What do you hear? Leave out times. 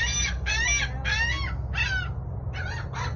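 Caged birds calling noisily.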